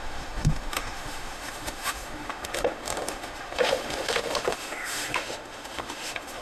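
Hands working a wire in under plastic motorcycle bodywork: scattered clicks, taps and rubbing of plastic and cable, with a heavier knock about half a second in.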